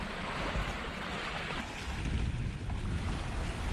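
Wind on the microphone with a steady hiss of small waves washing on a pebble beach; about halfway through the low wind buffeting grows stronger.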